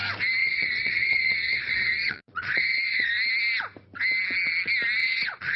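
Young boy screaming in a tantrum for sweets: a string of long, high, held screams, each lasting a second or two, with short breaks for breath between them.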